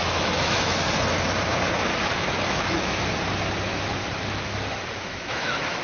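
Small ocean waves breaking and washing up the beach in a steady wash of surf, with a low steady hum under it that stops about five seconds in.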